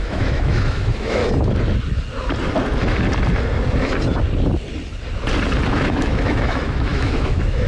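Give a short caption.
Wind buffeting a helmet or bike camera's microphone as a mountain bike rolls fast over a dirt trail, with the rumble of tyres on dirt and the rattle of the bike.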